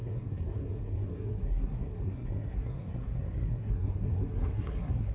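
Steady low rumble of a car driving along a highway, heard from inside the cabin: engine and tyre road noise.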